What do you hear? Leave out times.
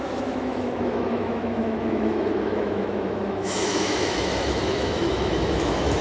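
An 81-540.2 metro train pulling into a station, its motor whine falling slowly in pitch as it slows.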